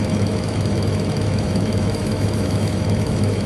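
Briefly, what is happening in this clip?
Steady low machine hum with a faint, even high tone above it and no distinct knocks or cuts standing out.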